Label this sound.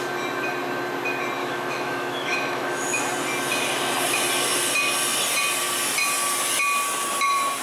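commuter train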